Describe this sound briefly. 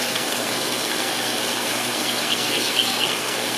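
Shallow creek water splashing and trickling steadily over small rock-ledge waterfalls.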